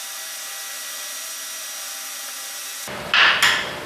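A few seconds of faint steady hiss, then near the end a sudden loud scrape and clatter as the pastry brush and the small bowl of egg wash are put down on the worktop.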